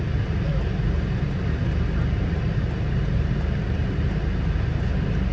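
Steady cabin noise of a car waiting at a red light, its engine idling: a low hum with a lighter hiss over it, unchanging throughout.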